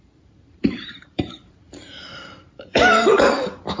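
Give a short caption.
A woman coughing: two short coughs.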